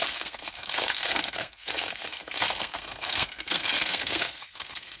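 Clear plastic packaging crinkling as it is handled, in irregular bursts, loudest about a second in.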